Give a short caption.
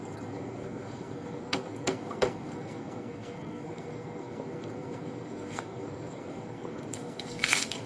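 Someone eating fried fish and rice by hand: scattered clicks and scrapes of fingers and food against a plate, with chewing, over a steady low hum.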